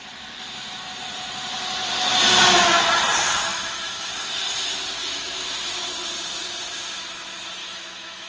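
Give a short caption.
Steady road noise of a car driving on a highway.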